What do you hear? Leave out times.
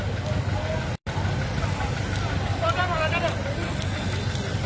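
Steady low rumble of an idling vehicle engine.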